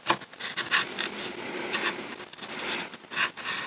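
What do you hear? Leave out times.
Knurled dial of a Gougler keyless padlock turned slowly by hand: faint sharp clicks now and then.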